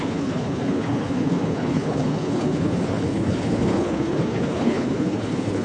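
Several dirt late model race cars' V8 engines running together at racing speed: a steady wash of engine noise with no breaks.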